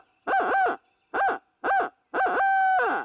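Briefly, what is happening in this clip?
Loud barred-owl hooting from a turkey hunter's owl locator call: a run of three hoots.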